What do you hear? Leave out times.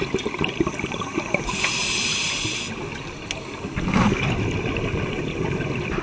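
Underwater sound of scuba diving picked up by the diver's camera: constant crackling and gurgling water noise.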